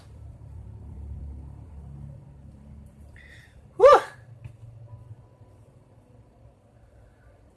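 A man's short wordless cry, falling in pitch, about four seconds in, the loudest sound here. A single sharp click right at the start and a low rumble over the first few seconds.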